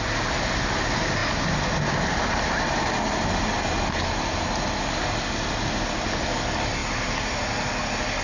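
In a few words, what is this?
pressure washer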